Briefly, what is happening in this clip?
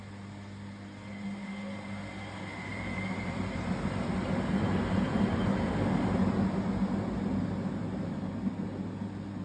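Miele front-loading washing machine in a suds lock from too much foam: a steady low hum.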